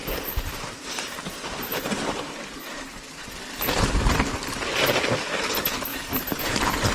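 Electric mountain bike being ridden down a rough dirt trail: tyres rolling over dirt and roots with the frame and parts rattling and knocking, and wind on the microphone. It gets louder and rougher about halfway through.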